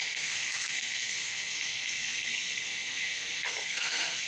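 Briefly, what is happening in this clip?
Cumin seeds crackling and popping in hot oil in an iron karahi, sharp irregular pops.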